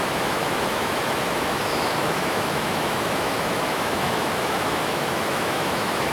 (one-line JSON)
{"title": "埔里鎮桃米里, Nantou County - Swallow sounds", "date": "2015-08-13 06:07:00", "description": "Swallow sounds, Traffic Sound, The sound of water streams\nZoom H2n MS+XY", "latitude": "23.94", "longitude": "120.93", "altitude": "464", "timezone": "Asia/Taipei"}